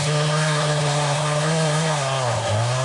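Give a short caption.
Petrol chainsaw cutting into a large tree, the engine held high under load with its pitch sagging briefly now and then as the chain bites.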